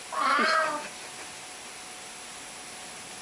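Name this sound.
meow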